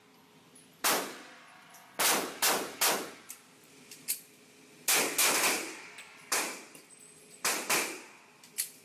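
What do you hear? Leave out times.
Handgun shots echoing in an indoor firing range.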